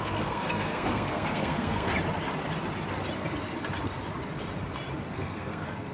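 Steady low rumble of a car driving slowly along the street, with no sharp events.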